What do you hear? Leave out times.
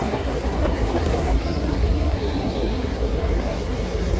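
Shallow river running over stones, an even steady rush of water, with a low wind rumble on the microphone.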